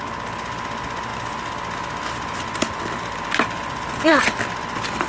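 A couple of sharp clicks from a toy's packaging being handled and opened, the louder one a little past three seconds in, over a faint steady hiss and a thin high whine.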